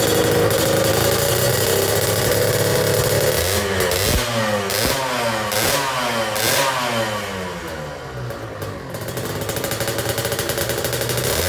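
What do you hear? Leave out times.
Kawasaki Ninja 150 SS two-stroke single-cylinder engine running through a freshly fitted TOSH TEC aftermarket exhaust.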